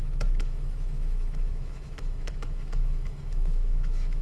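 Stylus writing on a tablet: a scatter of light ticks and taps as the pen nib meets the surface, over a steady low hum.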